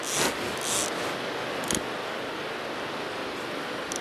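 Steady hiss of surf and wind on the beach, with a few brief rustles in the first second and a single sharp click about two seconds in.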